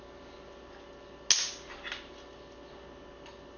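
A single sharp clack from kitchen utensils being handled about one and a half seconds in, with a softer knock half a second later, over a steady electrical hum.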